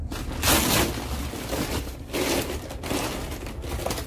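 Brown kraft-paper wrapping crinkling in a series of rustles as it is pulled off an orchid, loudest about a second in.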